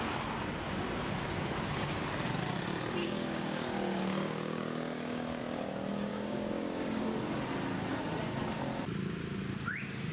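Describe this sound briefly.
Road traffic: cars, pickup trucks and motorbikes driving past.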